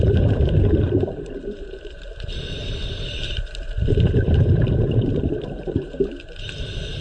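Low, rumbling water noise of an underwater recording, swelling and fading in surges.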